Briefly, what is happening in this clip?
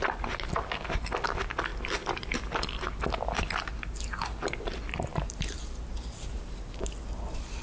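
Close-miked eating of a frozen ice cream cake: crunchy, crackling bites and chewing in several bouts of mouthfuls.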